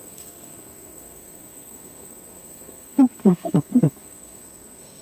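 Steady high-pitched insect buzz of tropical forest. About three seconds in, a quick run of five short, low, falling grunts breaks in: howler-monkey-style calls.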